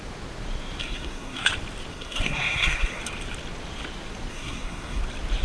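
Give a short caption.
Irregular scrapes and crunches of digging in wet sand and stones, coming in short scattered bursts.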